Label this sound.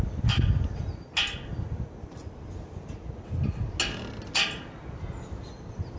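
metal clinks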